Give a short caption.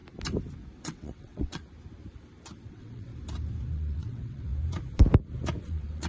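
Snow shovel working a snowy driveway.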